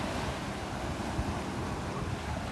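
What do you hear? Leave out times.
Ocean surf breaking and washing up the beach.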